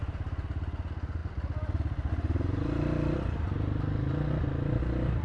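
Dirt bike engine running at low road speed, heard from the rider's position; its note rises about two and a half seconds in as the bike pulls away a little, holds, then eases off near the end.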